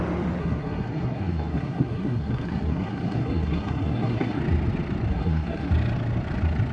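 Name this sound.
passenger train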